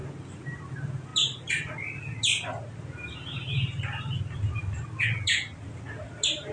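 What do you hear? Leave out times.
Short, high-pitched chirps, each falling quickly in pitch, mostly in quick pairs.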